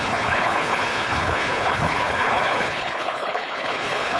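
Portable gas canister camping stove burning under a cooking pot: a steady hiss that dips slightly about three seconds in.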